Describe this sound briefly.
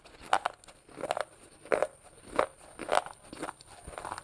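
Broken pieces of baked clay pottery being bitten and chewed.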